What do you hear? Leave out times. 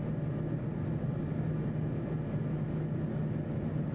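Steady cabin noise inside an Airbus A350-900 in flight: the Rolls-Royce Trent XWB engines and the airflow around the fuselage make a constant low drone and rushing hiss. A few faint clicks sound over it.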